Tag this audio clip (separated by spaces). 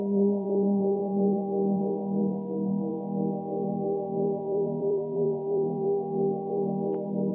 experimental pm sam